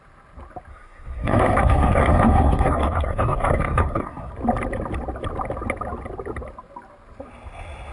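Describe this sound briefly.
A scuba diver breathing through a regulator, heard underwater.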